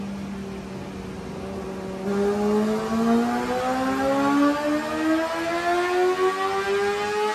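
Yamaha R6 inline-four sport-bike engine with a full Akrapovic exhaust running on a dyno. It holds a steady high rpm, then about one and a half seconds in it gets louder and revs up in one long, smooth rising pull.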